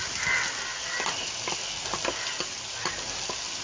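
Shallots and chillies sizzling in a clay pot, a steady frying hiss, as a watery chilli-powder masala paste is poured in. Several sharp clicks sound over the hiss, the loudest about a second in.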